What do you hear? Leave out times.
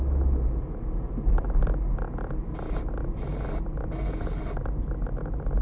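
Road and engine rumble inside a moving car, with many small knocks and rattles from the cabin over the road surface.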